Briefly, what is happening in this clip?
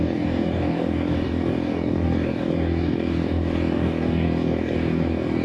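Motorcycle engine running at a steady cruising speed while being ridden, its note holding an even pitch.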